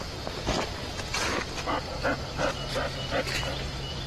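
A run of short animal calls, about three a second for a couple of seconds, faint over quiet outdoor ambience.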